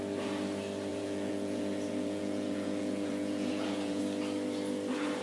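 Aquarium pump humming steadily, with water bubbling faintly through the tank.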